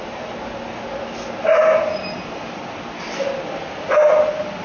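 Young dog barking: two short, sharp barks about two and a half seconds apart, with a fainter one just before the second.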